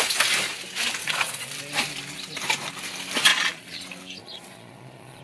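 Clinks and knocks of rubble and debris being moved, loudest in the first three seconds, over a steady low hum.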